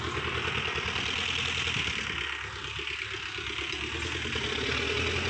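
An engine idling steadily, a low hum that carries on unchanged, with a hissing rush over it.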